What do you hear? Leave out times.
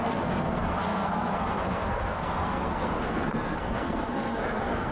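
Hardtail mountain bike rolling along a dirt trail: a steady rush of tyre noise with scattered clicks and rattles from the bike over roots and bumps, and wind on the camera microphone.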